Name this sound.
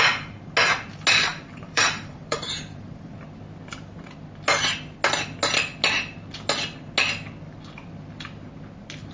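spoon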